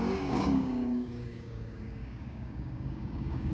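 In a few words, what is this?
car engine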